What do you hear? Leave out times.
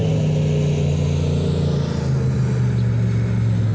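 Airboat's engine and rear propeller running hard as the boat speeds along the river: a loud, steady engine hum.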